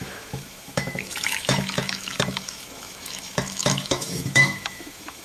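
Coffee poured from a glass carafe into a ceramic mug, splashing in uneven gushes. Several sharp clinks of glass on ceramic come with it, two of them ringing briefly.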